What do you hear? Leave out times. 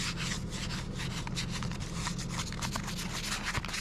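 Ice being scraped off a car windshield with a plastic document sleeve, in fast, gritty strokes.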